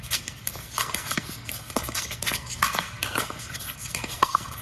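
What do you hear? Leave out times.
Pickleball paddles hitting a hard plastic ball in a fast doubles rally: about a dozen sharp, hollow pocks at an uneven pace.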